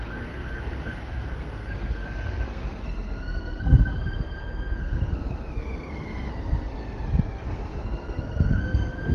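Emergency vehicle siren: a fast yelp that switches about three seconds in to a slow rising-and-falling wail. A low thump about four seconds in is the loudest moment.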